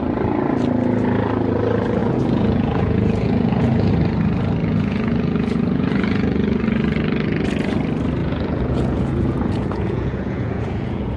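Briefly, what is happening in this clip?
John Deere 7200 tractor's six-cylinder turbo diesel engine idling steadily.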